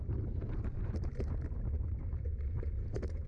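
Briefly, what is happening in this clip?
Heavy wind rumble on the microphone with the clatter of a mountain bike riding over rough, stony ground.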